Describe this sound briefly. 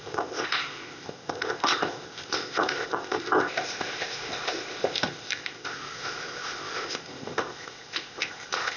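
Irregular metallic clinks, clicks and knocks of tools and caliper parts being handled at a workbench during a motorcycle brake caliper rebuild.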